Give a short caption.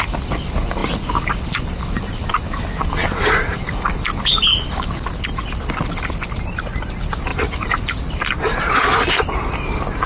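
Close-up eating sounds: wet chewing, lip smacks and clicks as rice and fish are eaten by hand.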